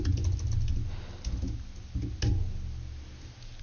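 Typing on a computer keyboard: a quick run of keystrokes in the first second, then scattered taps, with one sharper click about two and a half seconds in. Faint.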